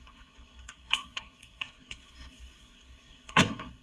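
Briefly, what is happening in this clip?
Light metallic clicks and taps of needle-nose pliers and small carburetor parts being handled while the carburetor is fitted to the engine.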